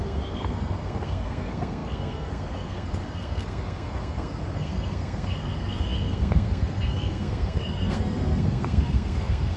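A small bird chirping, short high notes often in pairs, repeating about twice a second until about seven and a half seconds in, over a steady low rumble of wind on the microphone.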